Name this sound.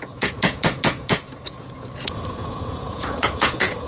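hammer and chisel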